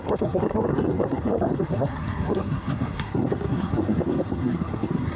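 Combine harvester running while its unloading auger pours paddy grain into a lorry: a steady low engine hum with a rough, uneven rushing noise over it.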